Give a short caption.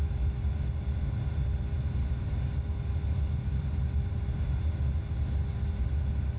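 Evektor SportStar light sport aircraft's Rotax 912 engine and propeller droning steadily in flight, heard inside the cockpit: an even low rumble with a few steady hums above it.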